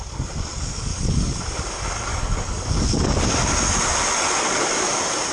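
Wind buffeting a camera's microphone while skiing down a groomed slope: a low gusty rumble over a steady hiss. The rumble drops away about three and a half seconds in, leaving a steadier hiss.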